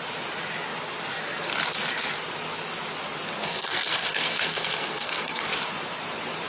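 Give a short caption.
Two short spells of crinkling and rustling as small biscuits are handled by hand and dropped onto a fruit trifle.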